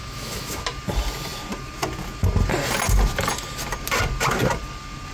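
The open metal chassis of an Icom AT-500 antenna tuner being handled and turned around on a wooden workbench: a scatter of clicks and knocks, with two heavier thumps around the middle.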